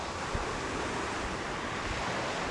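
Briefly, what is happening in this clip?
Black Sea surf washing on the beach: a steady rushing noise that swells a little and eases, mixed with wind on the microphone.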